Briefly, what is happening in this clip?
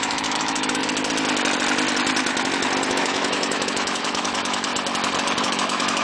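Stihl FS 56 RC string trimmer's small two-stroke engine running steadily.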